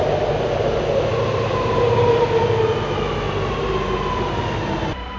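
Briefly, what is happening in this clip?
Sydney Metro train's electric traction motors whining in several tones that glide slowly downward, over rumble and hiss, as the train slows.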